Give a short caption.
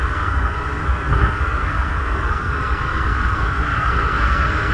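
Airflow buffeting a paraglider's camera microphone in flight: a steady low rumble under an even, higher rushing hiss, with no distinct events.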